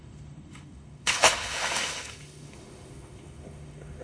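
A largemouth bass held by the lip at the water's surface makes one sudden splash a little over a second in, which trails off over about a second.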